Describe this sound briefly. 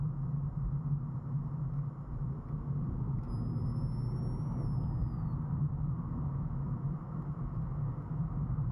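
Steady low rumble of road and engine noise inside a car's cabin, driving at about 30–35 mph.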